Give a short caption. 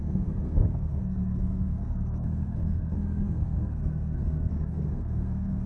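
An engine idling: a steady low hum whose pitch shifts slightly now and then, with a few faint knocks over it.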